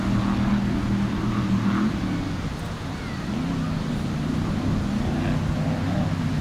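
Offshore racing powerboat's engines running at speed, a steady low drone whose pitch wavers, dipping and rising about halfway through and again near the end.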